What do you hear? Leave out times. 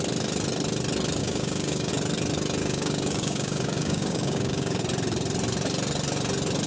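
Small fishing boat's engine running steadily at an even speed.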